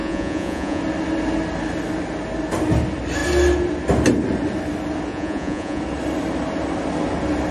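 SYIL L3 CNC lathe running: a steady mechanical hum with a faint steady whine, broken by two short knocks about two and a half and four seconds in.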